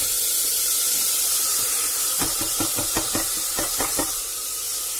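Chopped tomatoes dropped into hot oil with garlic and cumin, sizzling with a loud, steady hiss. About two and a half seconds in comes a quick run of some eight knocks as the plate and the last pieces are worked into the pan.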